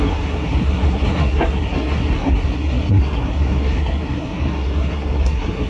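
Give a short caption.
Sleeper train running along the track.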